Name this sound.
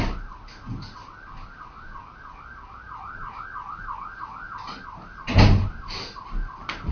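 siren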